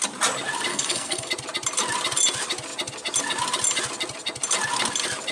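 Briggs & Stratton Intek 6.5 HP engine on a Troy-Bilt wood chipper being pull-started several times, cranking over in a fast run of even compression strokes without catching. The engine turns freely now that the jammed chipper blade has been freed, but it does not start.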